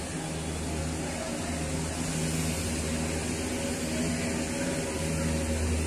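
A steady low machine hum under a constant hiss.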